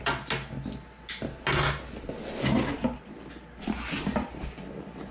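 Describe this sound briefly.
Long cardboard shipping box being handled and lifted: a series of scrapes, rustles and knocks of cardboard against the table and hands, several of them sharp.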